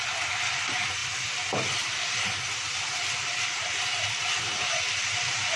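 Vegetables and meatballs sizzling in a wok, stirred with a wooden spatula that gives two sharp knocks against the pan in the first two seconds.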